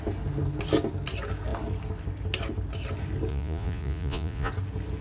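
A metal spoon stirring chicken in a thick green masala paste around an earthenware pot, with irregular clinks and scrapes of the spoon against the pot.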